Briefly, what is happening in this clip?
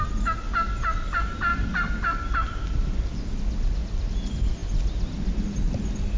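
A wild turkey calling.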